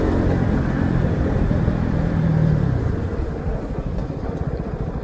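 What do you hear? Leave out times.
Honda CB125R's single-cylinder engine through its stock exhaust, running steadily at cruising speed.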